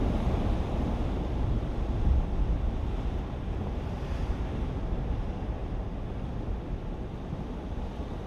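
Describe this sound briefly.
Wind buffeting the microphone over the steady wash of ocean surf.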